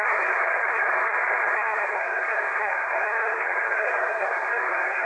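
HF amateur transceiver receiving on the 20 m band: steady hiss of band noise through the narrow single-sideband voice filter, with a weak portable station's voice barely rising above it. A single click sounds near the end.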